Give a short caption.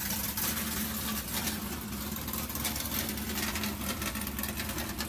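Side-by-side utility vehicle's engine running steadily as it is driven slowly, heard from the driver's seat, with a busy rattle of small knocks from the cab.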